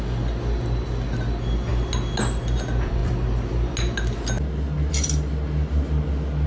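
A knife and then a spoon clinking against a ceramic bowl as they cut and scoop soft kulfi, with a few short, sharp clinks spread through the first two-thirds. A steady low hum runs beneath.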